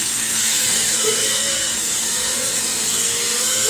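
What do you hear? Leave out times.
Micro FPV racing quadcopters flying, their tiny motors and propellers making a high-pitched buzzing whine whose pitch wavers with throttle.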